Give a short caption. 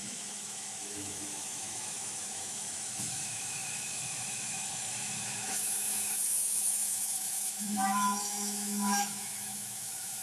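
CNC aluminium-profile milling and drilling machine running its program.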